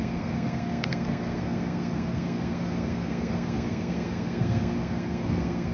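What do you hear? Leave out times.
Steady low mechanical hum holding a few fixed tones over a broad background noise.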